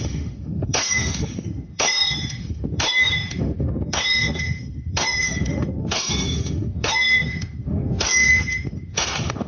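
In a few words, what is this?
pistol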